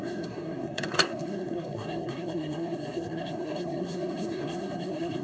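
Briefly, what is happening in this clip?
A steady machine hum.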